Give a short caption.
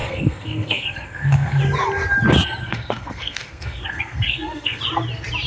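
Chickens clucking and calling, with a dense run of short, high chirps throughout.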